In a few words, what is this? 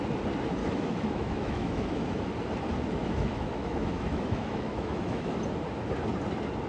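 train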